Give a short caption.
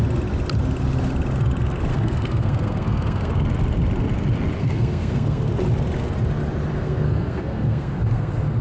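Wind buffeting the camera's microphone on a moving bicycle: a steady, uneven low rumble of wind noise.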